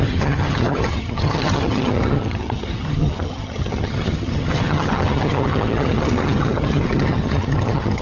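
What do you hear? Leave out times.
Wind buffeting the microphone of a mountain bike's camera while riding a dirt singletrack, over a rumble from the tyres and repeated knocks and rattles from the bike on bumps.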